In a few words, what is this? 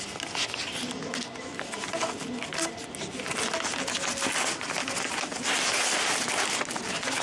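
newspaper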